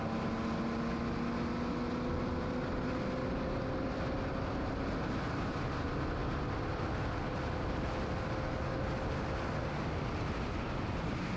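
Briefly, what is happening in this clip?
Onboard sound of a Formula Vee race car's 1200cc Volkswagen air-cooled flat-four engine running hard at racing speed, with a heavy rush of wind and road noise.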